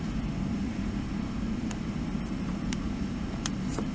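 Steady low background hum with three faint, sharp clicks of graphing-calculator keys being pressed, about two, three and three and a half seconds in.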